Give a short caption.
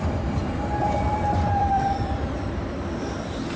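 Two-car Siemens light-rail train running slowly past and pulling away round curved track.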